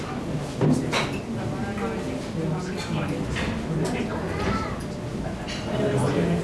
Ambient sound from the Restaurant Asador El Tormo, in Brihuega, Spain
Sonido ambiente del Asador El tormo, en Brihuega, Guadalajara.
Recorded with Tascam DR-07X
16 bit
Sound recording by Juan Jose Dominguez.